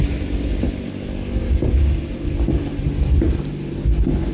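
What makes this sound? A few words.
footsteps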